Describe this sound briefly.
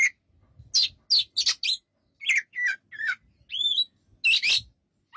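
Oriental magpie-robin singing.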